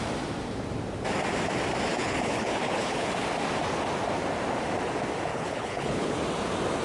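Surf washing steadily behind a rapid, even clicking from an Alvey sidecast fishing reel as the line is wound in. The clicking starts a little over half a second in and fades out about five and a half seconds in.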